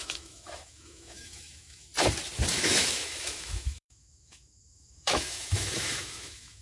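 Long-handled oil palm pruning chisel striking the base of palm fronds twice, each sharp strike followed by a second or so of fibrous crunching and tearing as the frond is cut away.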